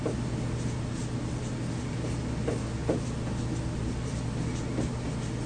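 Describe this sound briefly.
Dry-erase marker writing on a whiteboard: faint, irregular strokes and soft taps as equations are written out, over a steady low room hum.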